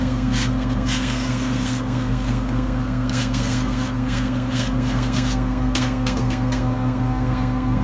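Soft, faint rubbing and scraping of a paperboard sleeve sliding along a card box, in scattered strokes over a steady low hum.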